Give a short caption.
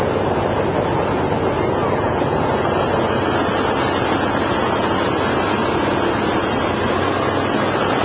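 Airboat engine and propeller running under way, with wind buffeting the microphone.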